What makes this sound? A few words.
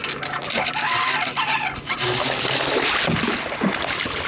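fish splashing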